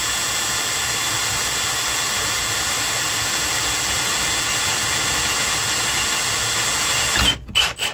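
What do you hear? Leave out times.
Cordless drill drilling out a stud broken off flush in a cast-iron engine vaporiser.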